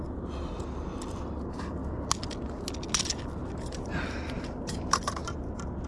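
Handling noise while a bonito is held up by hand with a lure in its mouth: a few scattered sharp clicks and scrapes over a steady low rumble.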